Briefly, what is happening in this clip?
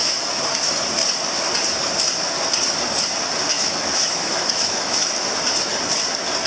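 Polygraph Brehmer 882 sheet-feeding machine running: a steady, rhythmic mechanical clatter of its grippers and feeders, with a constant high-pitched hiss over it.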